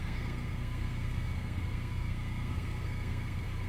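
Room tone: a steady low hum with faint hiss and a thin, faint steady tone, with no distinct events.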